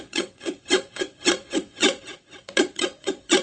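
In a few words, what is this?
ukulele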